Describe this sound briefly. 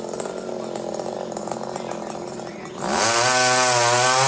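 Chainsaw engine running and revving up and down in surges as it cuts into tree limbs.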